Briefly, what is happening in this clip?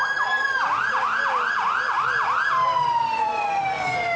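Emergency-vehicle sirens, most likely from the fire trucks in the parade.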